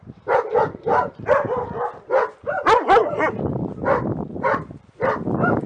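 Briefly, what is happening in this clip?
Doberman Pinscher guard dog barking in repeated loud volleys at the fence of its kennel yard: territorial guarding.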